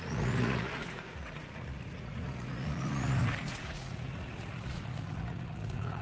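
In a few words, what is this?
SUV engine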